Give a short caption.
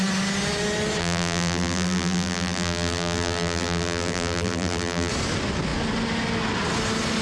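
Rotax DD2 racing kart's 125 cc two-stroke engine running hard at race speed, heard onboard, its pitch repeatedly climbing and dropping as the driver accelerates and lifts through the corners.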